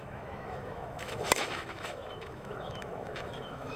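One sharp crack about one and a half seconds in: a two-piece composite slowpitch softball bat striking a 52/300 softball. The ball is jammed, struck in toward the hands rather than squared up.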